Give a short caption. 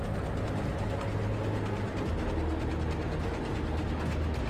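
Grimme Tectron 415 self-propelled potato harvester running while lifting potatoes: a low engine hum under a steady, dense, fast mechanical rattle and clatter.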